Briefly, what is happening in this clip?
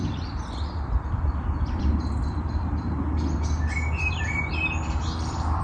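A chorus of small songbirds chirping and twittering in many short, overlapping calls.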